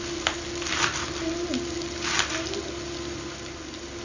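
Sliced onions, green chillies and garlic sizzling and crackling in hot oil in a pan on a medium flame, frying toward translucent, with a few brief scrapes of a wooden spoon stirring them. A steady low hum runs underneath.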